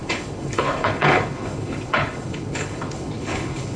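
A few light clicks and knocks of a computer cable being handled and routed behind a monitor on a table, with one sharp knock about a second in.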